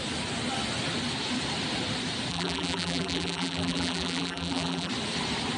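Waterfall pouring into a plunge pool: a loud, steady rush of falling water.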